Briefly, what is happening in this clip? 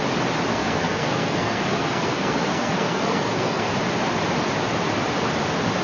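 Forest stream flowing over rocks and small cascades: a steady, even rush of water.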